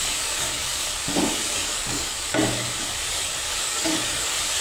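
Grated carrot sizzling in a nonstick pan as a spatula stirs it, with a few short scrapes of the spatula against the pan, the loudest about two seconds in. The carrot is being sautéed so that its own water cooks off.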